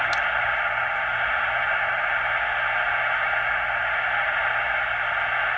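Steady, even hiss of radio-style static, unbroken, with a faint low hum beneath it.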